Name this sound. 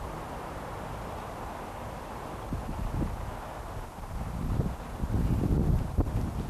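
wind noise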